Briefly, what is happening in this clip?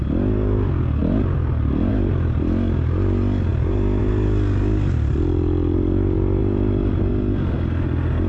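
KTM 250 XC-F single-cylinder four-stroke dirt bike engine ridden hard, revving up and dropping back over and over as the rider works the throttle and gears, with some clatter from the bike.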